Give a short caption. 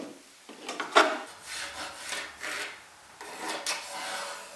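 Thin cedar strips rubbing and scraping against the wooden hull planks and bench as they are held in place, fitted and marked.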